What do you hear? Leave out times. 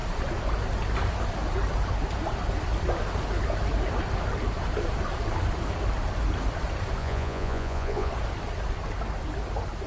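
Steady rushing noise of running water.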